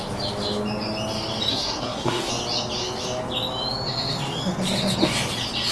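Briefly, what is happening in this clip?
Small birds chirping continuously, many short high calls and brief whistled glides one after another.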